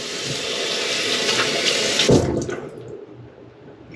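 Water running steadily from a bathroom sink tap, shut off with a knock about two and a half seconds in.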